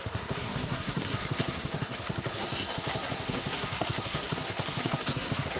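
Small engine running at a steady low speed with a rapid, even beat.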